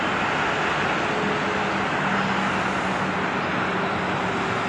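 Steady hum of city road traffic heard from high above the street, with a faint low engine drone held through the middle.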